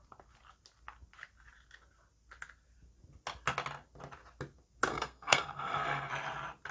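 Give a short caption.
Leather Zippo lighter pouches and a metal Zippo lighter being handled: scattered small clicks and taps.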